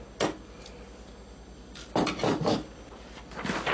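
Handling noise on a workbench: a few sharp clicks and clinks of small metal hardware and 3D-printed plastic parts being picked up and set down, in short clusters. Near the end comes a brief rustle as a paper drawing is lifted.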